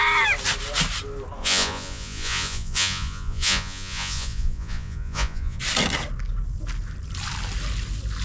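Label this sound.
rooster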